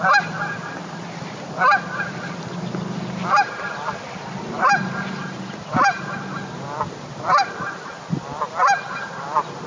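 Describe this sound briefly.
Geese honking over and over in single sharp calls: territorial alarm honks at a dog on the shore.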